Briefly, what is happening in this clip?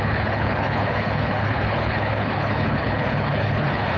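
Steady rumble and rush of a Corail passenger coach running along the line, heard from inside the carriage: wheels on rail and bogie noise with a low drone.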